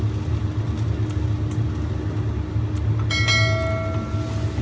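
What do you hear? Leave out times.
Steady low kitchen hum.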